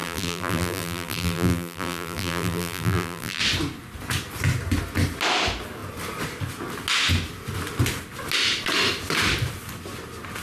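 Sparring weapons striking: a dozen or so sharp clacks at irregular intervals as sticks and a training tomahawk hit each other, the buckler and padded gear.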